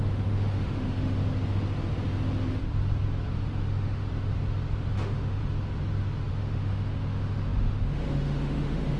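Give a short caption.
Forklift engine running steadily while it lowers a suspended diesel engine.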